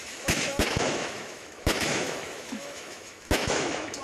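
Consumer firework cake (Iron Man 25-shot barrage) firing: four sharp bangs, two close together about half a second in, one near two seconds and one about three and a half seconds in, with a continuous fizzing crackle of the bursting stars between them.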